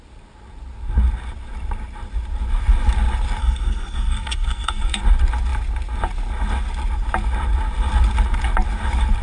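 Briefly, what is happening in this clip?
Skis sliding and scraping through fresh snow on a downhill run, over a heavy low rumble with scattered clicks and knocks.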